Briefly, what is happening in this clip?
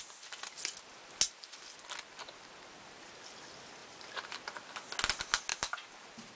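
Light clicks and taps of a plastic acetone bottle being handled and opened while acetone is poured into a wooden bowl holding brass silencer baffle plugs.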